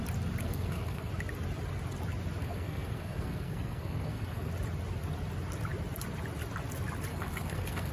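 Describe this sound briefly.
River water trickling and splashing at the bank over a steady rushing noise. A steady hum at one pitch.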